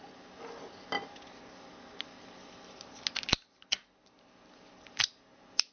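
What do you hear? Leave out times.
Sharp, irregular clicks and taps, about a dozen, of small printed-plastic and magnet parts of a 3D-printer arm being handled and fitted together.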